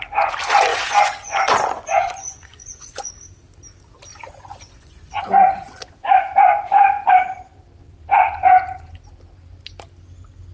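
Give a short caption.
A dog barking in short, high yaps that come in two clusters of two to four. Water splashes a few times.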